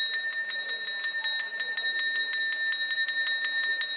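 A temple bell rung rapidly and continuously, about six strikes a second, each strike clanging on the same steady ringing tone.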